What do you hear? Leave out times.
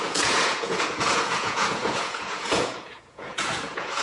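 Rummaging through craft supplies for a marker: irregular rustling and sliding of handled objects.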